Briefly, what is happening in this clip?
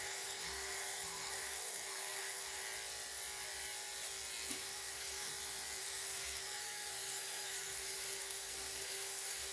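Corded electric dog clippers fitted with a #3 3/4 blade running with a steady hum, the level rising and dipping as the blade is pushed through a Yorkshire Terrier's coat.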